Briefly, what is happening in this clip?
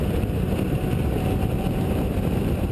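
Locost race car's engine running hard at racing revs, heard on board in the open cockpit over a steady rush of wind and road noise; its note rises slowly several times as it pulls through the gears.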